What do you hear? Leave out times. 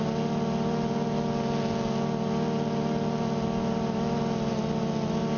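DJI Phantom 2 quadcopter's four electric motors and propellers giving a loud, steady buzzing drone, recorded from the aircraft itself.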